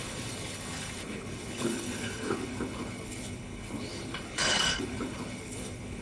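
A frying pan and plate handled on a gas hob while a tortilla de patatas is turned out onto the plate: a few faint knocks and scrapes, then one sharp metallic clank of the pan on the hob about four seconds in.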